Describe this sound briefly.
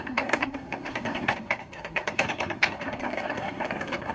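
Hand tools working on a wooden box: a screwdriver turning screws out of metal fittings, with stretches of scraping, clicks and knocks against the wood.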